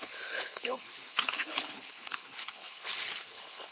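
A steady, high-pitched chorus of cicadas, with scattered crackles and rustles of dry leaf litter and twigs close by.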